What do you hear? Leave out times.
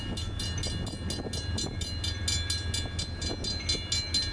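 Railroad crossing warning bell ringing in rapid, evenly spaced strokes as the crossing gates come down for an approaching train, over a steady low rumble.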